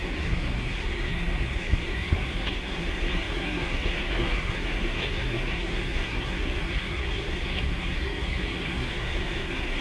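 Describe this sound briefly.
Steady rush of air around a K13 glider's canopy in gliding flight, with no engine.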